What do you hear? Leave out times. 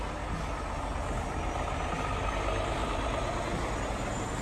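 Peterbilt 389 semi tractor hauling a piggybacked set of new trucks.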